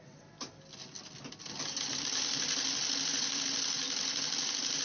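Old black sewing machine starting up a second or so in and running steadily at speed, stitching a ruffled fabric strip, after a single click shortly before.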